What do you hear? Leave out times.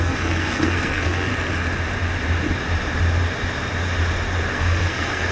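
Steady low rumble of wind on the camera microphone over a constant hiss of surf. A few times, faint quick high chirping trills from sanderlings feeding on the sand.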